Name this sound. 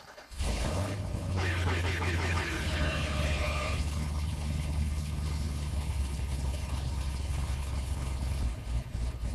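car engine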